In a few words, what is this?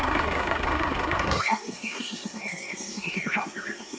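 engine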